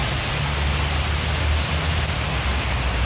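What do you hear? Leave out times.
Steady outdoor background hiss with a wavering low rumble underneath, without any distinct event.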